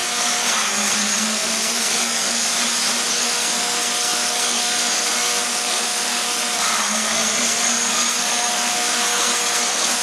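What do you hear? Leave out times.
Small engine-driven forage chopper running at high speed with a steady whine.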